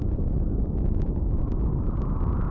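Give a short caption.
Long, loud, deep rumbling roar of explosions and a collapsing building, continuous and without a break, with a few mild swells along the way.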